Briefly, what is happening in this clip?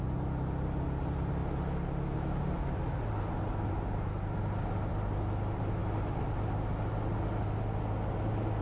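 VW Vanagon's 2.2-litre flat-four engine pulling the van along, heard from inside the cab with road noise.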